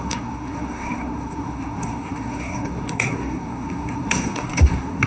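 A few faint, sharp plastic clicks as the remote unit of a Honda key fob is pressed and snapped shut after its coin-cell battery change, with a soft knock near the end.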